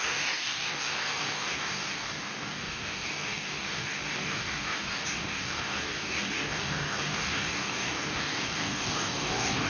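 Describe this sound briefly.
Folder gluer running.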